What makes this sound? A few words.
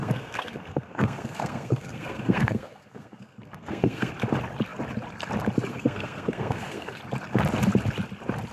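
water splashing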